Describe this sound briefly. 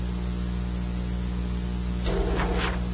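Steady electrical mains hum with hiss on the meeting-room recording.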